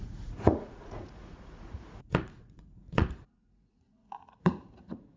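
Kitchen knife chopping lettuce on a cutting board, a few separate strokes. After a sudden drop in background noise about halfway, a few lighter knocks follow.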